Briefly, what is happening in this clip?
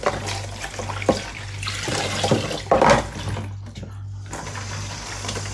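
Water running from a kitchen tap into a sink in a steady hiss.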